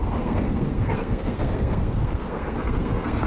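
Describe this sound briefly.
Trek Rail 7 electric mountain bike riding down a rough trail: a continuous rumble of tyres over the ground, with irregular rattles and knocks from the bike.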